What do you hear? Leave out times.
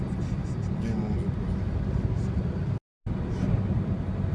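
Low, steady rumble of a car driving through floodwater, heard from inside the cabin, with scattered light ticks of rain on the windshield.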